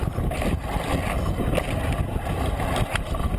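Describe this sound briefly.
Steady rush and low rumble of a mountain bike rolling fast over a dirt trail: tyre noise and wind buffeting on the bike-mounted camera's microphone, with scattered clicks and rattles from the bike.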